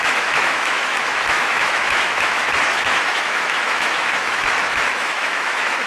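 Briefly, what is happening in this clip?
Audience applauding.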